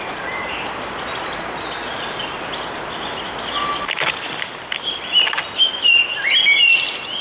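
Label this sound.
birds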